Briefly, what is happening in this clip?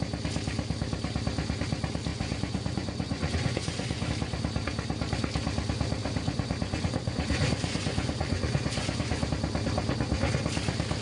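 A sailboat's inboard Volvo Penta MD-11C two-cylinder diesel running steadily under way, a fast even chugging.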